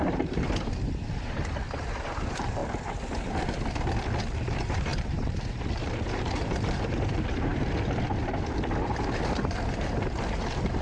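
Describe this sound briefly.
Downhill mountain bike descending a rocky dirt trail at speed: heavy wind buffeting on the microphone over the rumble of tyres on dirt and rock, with frequent knocks and rattles as the bike hits bumps.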